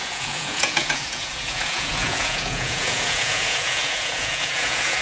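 Diced potatoes sizzling steadily in hot oil in a non-stick frying pan as they are turned with a plastic slotted spatula, with a couple of sharp knocks of the spatula on the pan about half a second in. This is the turning stage of frying Bratkartoffeln, once the underside has begun to brown.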